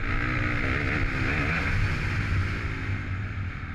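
Honda CRF450 motocross bike's single-cylinder four-stroke engine revving hard, its pitch rising and falling with the throttle, under a strong rush of wind noise. It eases off in the second half.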